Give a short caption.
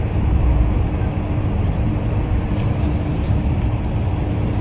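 Steady low rumble of outdoor background noise with a constant low hum.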